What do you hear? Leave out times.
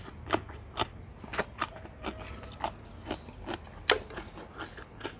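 Close-up crunchy chewing of raw young leucaena shoots.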